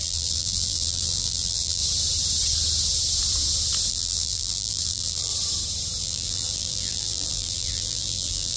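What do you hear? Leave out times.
A steady high-pitched hiss that shifts in level several times, over a low hum.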